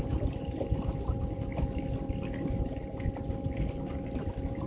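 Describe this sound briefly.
Water sloshing against a small fishing boat, with a low rumble underneath.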